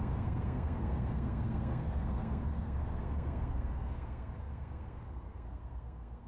radevormwald, elberfelder straße: fußgängertunnel - the city, the country & me: pedestrian underpass
the city, the country & me: may 8, 2011